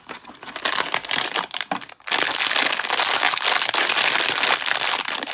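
Light crackling as a small cardboard blind box is opened. About two seconds in, a silver foil blind-box bag starts crinkling loudly and continuously as it is handled.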